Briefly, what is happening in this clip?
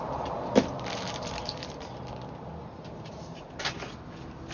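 Cardboard boxes and plastic-wrapped food being rummaged and shifted in a dumpster with a reach grabber.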